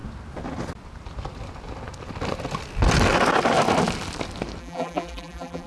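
Mountain bike tyres crunching over a loose gravel and dirt trail as the bike passes close by, loud for about a second starting a little over two and a half seconds in, then fading as it rides away.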